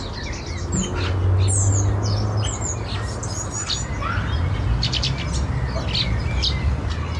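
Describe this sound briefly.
Many small aviary birds chirping and calling at once, short high chirps and quick trills overlapping.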